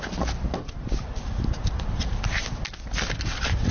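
A deck of tarot cards being shuffled by hand: an irregular run of short papery flicks and slaps, with a low rumble underneath.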